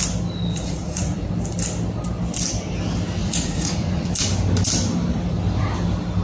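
Small sharp plastic clicks and taps from handling a smartphone and its plastic film and pieces, about ten of them at uneven spacing, loudest a little past four seconds in. A faint steady low hum runs underneath.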